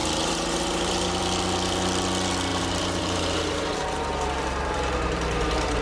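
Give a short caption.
Heavy engine of a large wheel loader working in snow.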